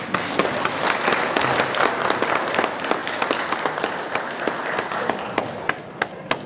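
Audience applauding: dense clapping that thins after about five seconds to a few separate loud claps close by, which stop shortly before the end.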